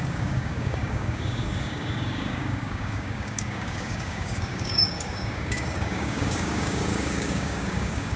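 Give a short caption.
Steady street traffic hum from passing motorbikes and cars, with a few light clicks.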